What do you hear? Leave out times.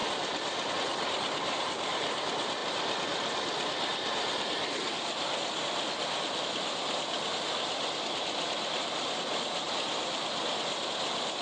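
John Deere 70 two-cylinder tractor engine running steadily under load, mixed with the clatter of a pull-type International 990 haybine cutting hay. The mix is loud and unbroken, heard from the tractor seat.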